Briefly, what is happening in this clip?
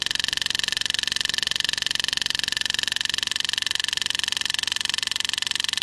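Pneumatic power-assist engraving handpiece running steadily: a high hiss with a fast buzz from its air-driven hammering as the graver cuts into a coin.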